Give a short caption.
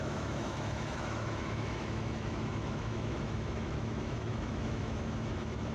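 Steady road and engine noise inside a car's cabin while driving at motorway speed.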